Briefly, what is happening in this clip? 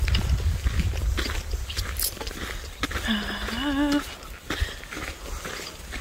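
Footsteps on a dirt trail with scattered crunches and a low rumble on a handheld phone's microphone.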